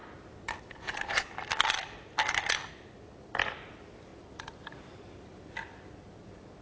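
Ice cubes clinking against a cup and each other as they are taken out, then each set down on a block with a light knock. The sharp clicks come in quick clusters, with the loudest knock about three seconds in, followed by a few faint ticks.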